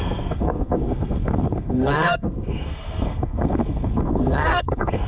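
A flock of Canada geese honking, a dense, continuous chorus of overlapping calls. A rising sweep recurs about every two and a half seconds.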